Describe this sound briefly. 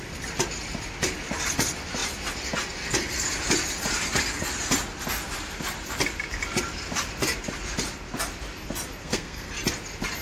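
Freight train of open-top box wagons rolling past close by: a steady rumble with the wheels clattering over the rail joints.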